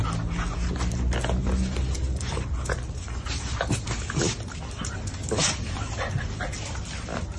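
Small dogs play-fighting, giving a few short yips and growls amid scuffling. The loudest is about five and a half seconds in and another comes near the end.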